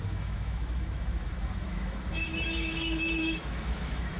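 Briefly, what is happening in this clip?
Steady low traffic rumble.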